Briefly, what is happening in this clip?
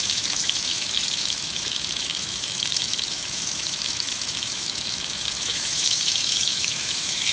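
Cherry tomatoes sizzling in hot oil in a cast iron skillet, over the steady rush of a fast-flowing river swollen by rain.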